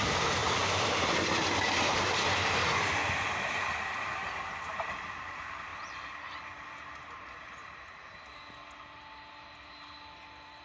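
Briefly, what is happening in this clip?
Indian Railways passenger train passing at speed, a steady rumble with wheel clatter from its coaches.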